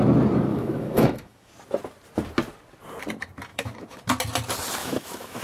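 Van sliding side door rolling open along its track and stopping with a loud thunk about half a second in, followed by scattered knocks and clicks.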